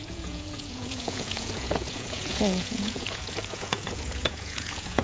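Sliced onions frying in butter and oil in a pan, a steady sizzling hiss, with a few sharp clicks as more slices are dropped in.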